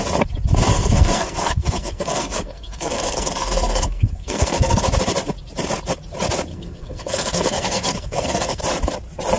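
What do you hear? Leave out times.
Raw potatoes rubbed down a metal box grater into a bowl: repeated rasping strokes in quick runs, broken by brief pauses.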